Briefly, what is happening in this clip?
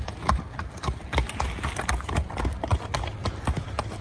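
Horses walking on a gravel drive.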